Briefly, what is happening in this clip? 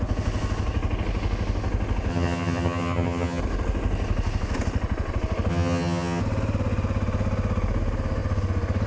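Motorcycle engine running as the bike pulls away and rides along the road.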